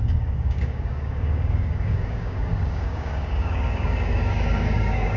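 Level crossing warning bells start ringing about three and a half seconds in, as the crossing is activated for an approaching train. Under them is a steady low rumble.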